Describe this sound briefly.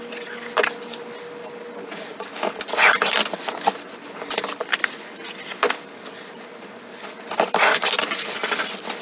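Sheets of cardstock being handled and pressed down on a tabletop: scattered light taps and paper rustles.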